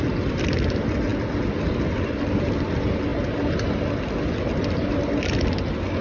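Steady wind rumble on the microphone of a phone riding on a moving bicycle's handlebar, with a brief click about five seconds in.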